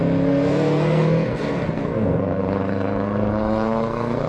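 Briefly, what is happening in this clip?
Subaru WRX's turbocharged EJ205 flat-four engine accelerating hard as the car pulls away.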